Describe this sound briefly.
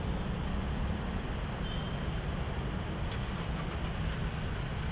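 Steady traffic noise, a low rumble of vehicles with road hiss.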